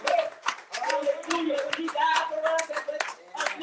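Hand clapping, about three claps a second, over a voice speaking in a small room.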